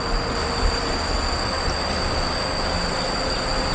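Crickets trilling steadily, a continuous high-pitched chirring, over faint low background noise.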